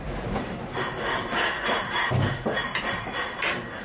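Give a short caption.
A wooden sliding door rasping as it is slid open.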